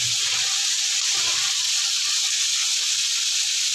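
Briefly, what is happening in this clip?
Sliced bitter gourd and onion sizzling as they stir-fry in oil in a non-stick pan, with a wooden spatula stirring through them a few times.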